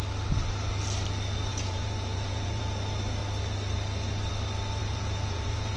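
Steady low electric hum with a faint high-pitched tone above it, typical of the winch's single-phase electric motor running.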